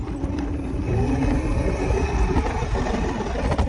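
Small dirt bike's engine running steadily as it is ridden over a dirt track, with wind rumbling on the handlebar-mounted microphone.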